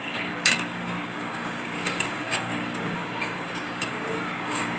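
Scattered light clicks and taps of forks and spoons against plates as noodles are eaten, the sharpest about two-thirds of a second in, over a faint steady low hum.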